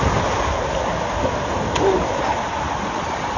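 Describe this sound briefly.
Steady rush of water in a water-park wild-river slide channel, flowing close around the riders as it carries them along.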